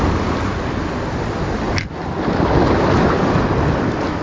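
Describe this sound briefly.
Surf washing over a rocky shore in long swells that rise and fall, with wind on the microphone and a few short clicks.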